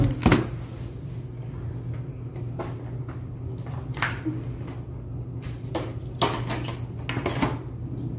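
Plastic candy wrappers and a bag being handled on a table: scattered crinkles and taps, the sharpest two about half a second in, over a steady low hum.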